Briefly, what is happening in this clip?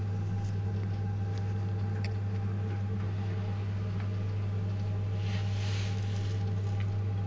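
Protherm Lynx 24 kW gas boiler running: a steady low hum, with a few faint ticks and rustles over it.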